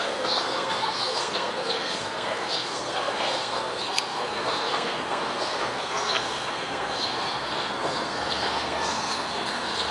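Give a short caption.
Outdoor ambience of small birds chirping and singing, many short high chirps throughout, with a faint murmur of distant voices.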